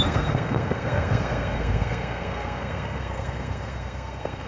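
A 4x4 SUV driving off through snow: engine running with crunching knocks from the tyres, fading steadily as it pulls away. A brief high whistle sounds at the very start.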